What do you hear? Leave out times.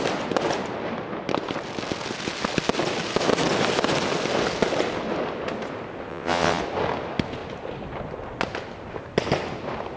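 Aerial fireworks display: repeated sharp bangs of bursting shells with crackling between them.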